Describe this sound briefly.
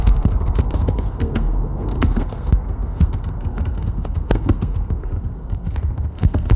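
Computer keyboard typing: irregular runs of keystrokes with short pauses between them, as code is entered.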